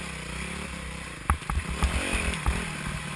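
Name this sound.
motorcycle engine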